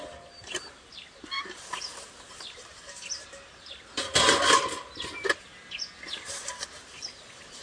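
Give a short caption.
Chickens clucking, broken by three loud clatters of empty metal buckets being handled and set down on stone.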